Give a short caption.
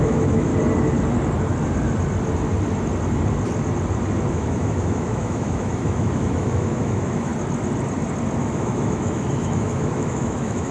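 Steady low rumble of distant city traffic.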